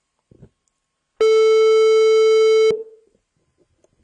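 Telephone ringback tone of an outgoing call: one loud, steady, buzzy beep about a second and a half long, starting about one and a half seconds in, the sign that the called line is ringing.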